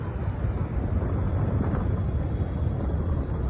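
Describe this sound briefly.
Honda Gold Wing touring motorcycles running steadily on the move, their engine drone under wind rushing over the microphone.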